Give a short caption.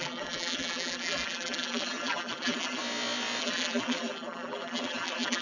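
Electric bench buffer running with a steady hum, its spinning cloth wheel loaded with white polishing compound hissing as the head of a steel bolt is pressed against it and worked around.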